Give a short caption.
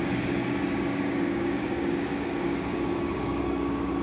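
Road roller engine running steadily while water from its spray nozzles hits hot fresh asphalt with a sizzle like something frying in oil.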